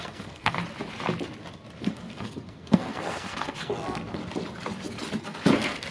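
Unpacking and handling noises: a cardboard box being moved and plastic wrapping around the welding machine rustling, with scattered knocks, the sharpest about two and a half seconds in.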